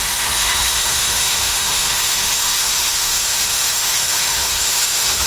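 Cordless electric ratchet running steadily, backing a damaged M10x1.25 bolt out of a thread-restoring nut held in a vise, which straightens the bolt's threads.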